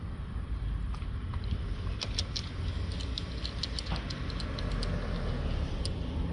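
Scattered small metallic clicks and taps as the aluminium phone mount's parts and a hex key are handled and fitted, coming in a quick cluster partway through and once more near the end, over a steady low rumble.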